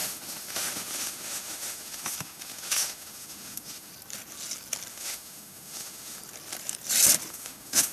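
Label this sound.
rustling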